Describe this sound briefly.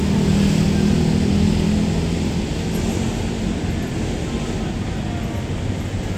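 Steady low rumble of road traffic.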